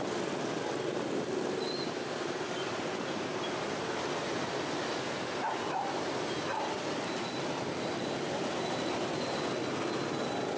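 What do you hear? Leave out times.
A motorbike riding through city traffic: its engine running steadily under wind noise.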